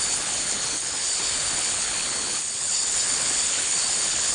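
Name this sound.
angle grinder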